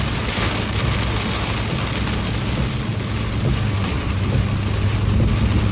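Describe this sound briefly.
Heavy rain pelting a moving pickup truck, a 2007 Silverado 3500 with its Duramax 6.6 diesel, together with tyre spray off the wet road, over a steady low drone of engine and road noise.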